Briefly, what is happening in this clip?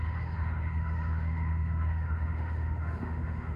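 A large flock of geese flying overhead, many birds calling at once in a dense, continuous chorus over a steady low rumble.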